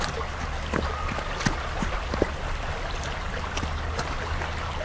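Footsteps of a person and a horse's hooves on a gravel track: irregular crunching steps and clicks, over a steady low rumble.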